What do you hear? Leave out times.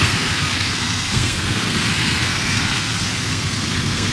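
Steady outdoor background noise: an even hiss with a low, fluctuating rumble and a few faint ticks.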